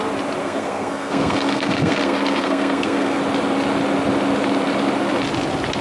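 Burning brush and trees crackling and popping irregularly, the crackle growing louder about a second in, over a steady engine hum.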